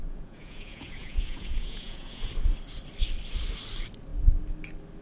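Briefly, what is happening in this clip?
Garden hose spraying water hard into a plastic wash bucket onto car-wash soap and a microfibre wash mitt.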